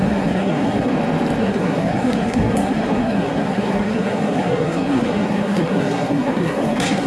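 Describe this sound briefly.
Steady hum of an ice cream roll machine's refrigeration unit running.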